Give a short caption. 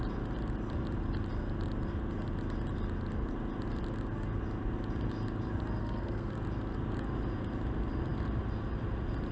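Inside a car cruising at expressway speed: a steady drone of engine and tyre noise on the road.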